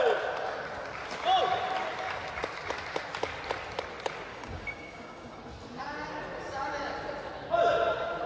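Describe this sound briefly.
Badminton rally in a large, echoing hall: sharp cracks of rackets striking the shuttlecock and short squeaks of shoes on the court floor, with a crowd talking.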